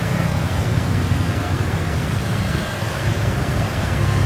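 Steady low rumble of road traffic passing on a busy city street.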